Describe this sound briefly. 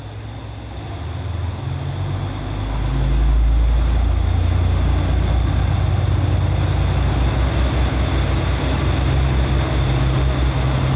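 KTR8000-series diesel railcar pulling away from a station platform.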